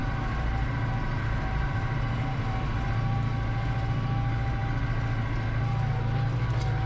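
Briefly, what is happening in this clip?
New Holland TD85's turbo diesel engine running steadily under load while pulling a disc harrow, heard from inside the tractor cab. A low engine drone carries a steady high turbo whistle.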